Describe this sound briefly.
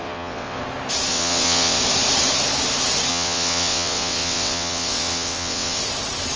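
Compressed-air spray gun hissing as it sprays finish.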